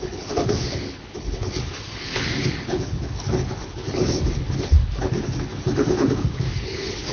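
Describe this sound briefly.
Handwriting on paper: faint, irregular scratching strokes of a pen moving across the page.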